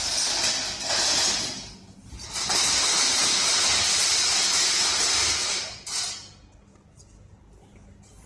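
Compressed gas jet hissing loudly in several short bursts and then one long blast of about three and a half seconds, which cuts off about six and a half seconds in.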